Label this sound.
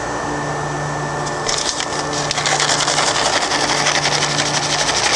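machine hum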